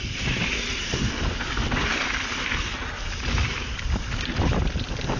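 Wind rushing over the microphone of a rider's camera on a Trek Remedy 9.8 full-suspension mountain bike, with the tyres rolling over a dirt trail and the bike knocking and rattling over bumps.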